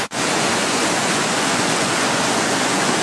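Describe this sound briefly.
Flooded creek's fast, churning floodwater rushing in a steady, loud wash of noise.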